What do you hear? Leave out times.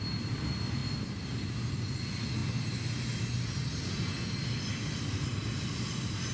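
Double-stack container train cars rolling past with a steady rumble of wheels on rail.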